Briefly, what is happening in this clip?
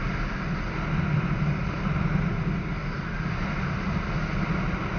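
Airflow buffeting the camera's microphone during a parachute descent under an open canopy.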